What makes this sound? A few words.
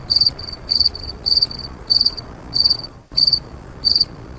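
cricket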